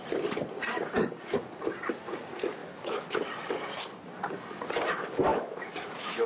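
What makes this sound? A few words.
body fall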